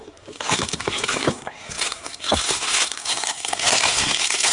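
Packaging crinkling and rustling as tissue paper and a bubble-wrap bag are handled and pulled out of a cardboard box. A few light knocks come in the first half, and the crinkling gets busier in the second half.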